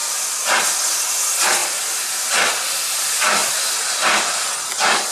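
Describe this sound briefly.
Steam locomotive B12 4-6-0 No. 8572 getting under way.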